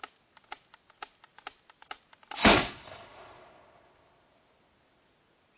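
PVC combustion spud gun being fired: a run of sharp clicks, about two a second, typical of its spark igniter being pressed, then a single loud bang as it goes off, with a tail that dies away over about two seconds.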